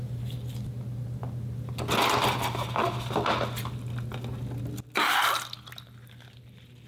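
Rubber balloons of slime ingredients being snipped with scissors and squeezed out into a glass bowl: a cluster of crinkly, squelchy noises in the middle, then a short loud rush about four and a half seconds in as the water balloon empties into the bowl.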